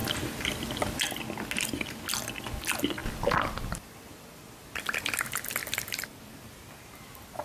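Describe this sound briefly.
Close-miked ASMR chewing and crunching of a gummy banana candy.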